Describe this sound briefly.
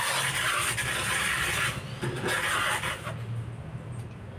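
Corded electric drill spinning a zirconia flap disc against a wall, sanding off mold.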